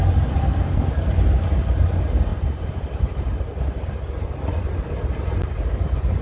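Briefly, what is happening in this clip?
Crawler-mounted drilling rig working: a loud, low, steady mechanical running that grows heavier and denser.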